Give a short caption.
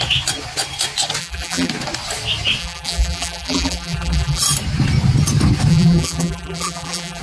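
Metal parts and hand tools being handled: a string of irregular sharp metallic clicks and clinks, over low rubbing and handling noise.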